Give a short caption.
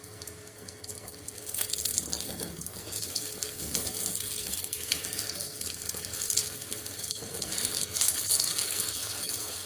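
Egg batter sizzling as it fries in a small iron karandi (tempering pan), with a spoon scraping and stirring in the pan.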